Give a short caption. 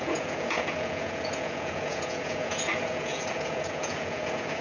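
Spoon and small steel bowl clinking against a stainless-steel mixer-grinder jar, about six short sharp taps spread out, as spinach is scraped in and water is added for grinding into a purée. A steady low hum runs underneath.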